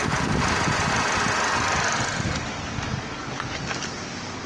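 Holden Captiva's 2.4-litre Ecotec four-cylinder petrol engine idling, heard close up in the open engine bay, with a few low handling bumps about half a second in. Past two seconds the engine sound eases a little as the microphone moves away toward the door, and a couple of light clicks come near the end.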